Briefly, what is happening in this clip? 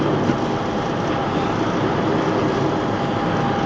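Diesel engine of a 32-tonne, 9-cubic-metre concrete mixer truck running steadily at a crawl, heard from inside the cab, with a faint whine that comes and goes.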